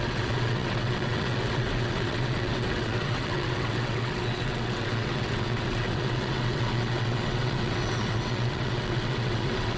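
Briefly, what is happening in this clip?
Rice sizzling in a stainless steel frying pan as it is toasted and stirred with a spatula.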